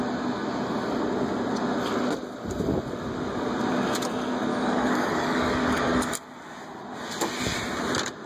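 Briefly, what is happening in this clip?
Cooling fans of rack-mounted Dell PowerEdge servers, a SAN and network switches whirring steadily with a low hum, the cabinet's front soundproof doors open, so quite a bit louder than when closed.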